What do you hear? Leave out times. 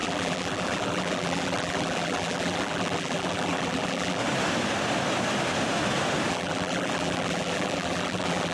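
Gullfoss, a large two-tier waterfall, pouring into its gorge.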